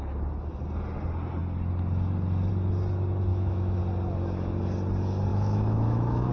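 A motor vehicle driving past on the nearby road: its engine note grows louder and rises slightly in pitch to a peak about five and a half seconds in, then fades, over a low steady rumble.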